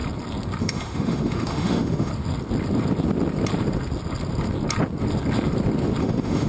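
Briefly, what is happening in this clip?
Wind buffeting the microphone of a handlebar-mounted action camera on a moving bicycle, a loud rumble that swells and eases, with small clicks and rattles from the bike rolling over the path.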